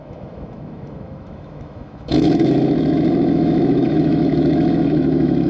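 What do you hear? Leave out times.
Turbocharged Subaru's engine heard from inside the cabin while driving, holding a steady pitch.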